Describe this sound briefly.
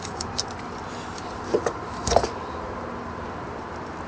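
Scattered small clicks and crackles from handling the wiring of an old outdoor GFCI outlet as electrical tape is peeled off the wires, over a steady background hum.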